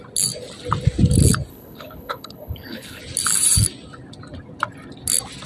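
Spinning reel being wound in several short spells while a hooked fish is played on a bent rod, with a few dull knocks of the rod and reel being handled.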